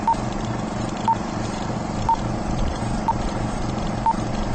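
Film-leader countdown effect: six short beeps, about one a second, all at the same pitch, over the steady whirring, clattering run of a film projector.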